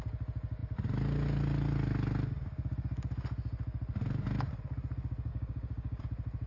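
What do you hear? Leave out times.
Quad bike (ATV) engine revving up and down as it works through a muddy, leaf-covered rut, tyres churning.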